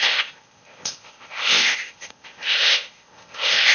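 Small magnetic balls being rubbed and slid by hand, four short rasping strokes about a second apart.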